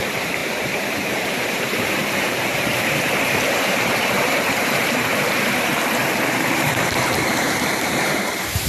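Shallow rocky stream rushing and burbling steadily over stones. A gust of wind hits the microphone right at the end.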